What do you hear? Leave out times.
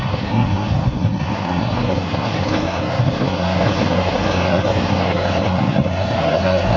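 Tracked excavator's diesel engine running steadily under load as the machine lifts and swings a heavy steel lock gate on chains, with a steady whine over the engine note.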